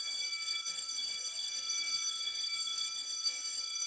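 Electric school bell ringing continuously: a loud, steady metallic ring that starts abruptly and holds for about four seconds.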